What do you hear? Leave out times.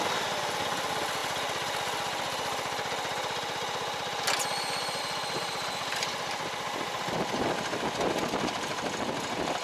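Diesel engine of an Iseki TJV semi-crawler tractor running steadily under way, with a continuous mechanical rattle from the machine.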